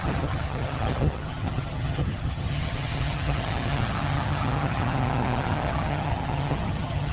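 Typhoon wind gusting across a camera microphone: an uneven low buffeting rumble over a steady rushing hiss.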